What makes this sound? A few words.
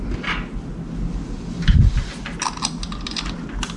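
cooler mounting hardware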